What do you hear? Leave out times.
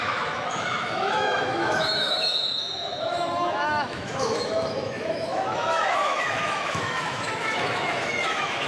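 A basketball bouncing on a hardwood gym floor during play, with players and spectators calling out. The sound echoes in the large hall.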